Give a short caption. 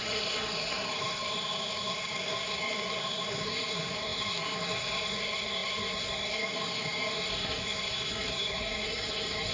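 Homemade turbocharger-based gas turbine running steadily with only its nylon reduction gears as a load: a loud, even rush with several steady whining tones.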